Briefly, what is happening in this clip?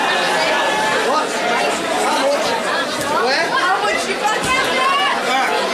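Crowd chatter: many voices talking at once in a large hall, none standing out.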